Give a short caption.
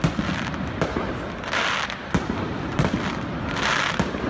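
Aerial fireworks shells bursting overhead: about a dozen sharp bangs at irregular intervals, with short hissing stretches between them.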